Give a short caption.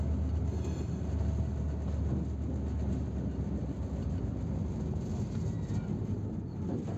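Diesel locomotive's horn sounding two long blasts.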